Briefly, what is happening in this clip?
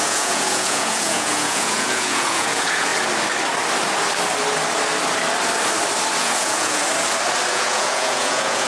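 A pack of limited-class dirt-track race cars running laps on a dirt oval. Several engines overlap, their notes rising and falling as the cars pass and throttle through the turns, with no break.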